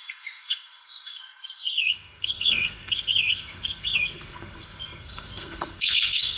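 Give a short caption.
Birds chirping over a steady high tone.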